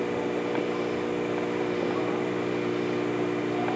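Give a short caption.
A steady machine hum with several fixed low tones.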